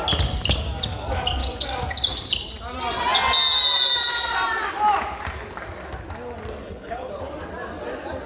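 Basketball game sound in a gym: a basketball bouncing on the hardwood court among players' shouts, then a short, high referee's whistle about three and a half seconds in, followed by lower crowd and player voices.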